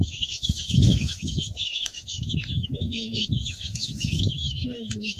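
A brood of chicks peeping constantly, many short high chirps overlapping without a break, over low rustling and knocking noise.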